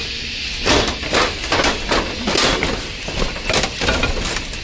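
Footsteps going down metal stairs and a grated metal walkway: a string of uneven knocks and clanks, the loudest about two and a half seconds in, over a steady high hiss.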